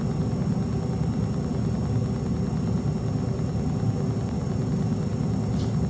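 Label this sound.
mechanical hum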